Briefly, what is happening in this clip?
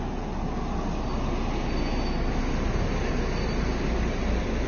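Steady street traffic.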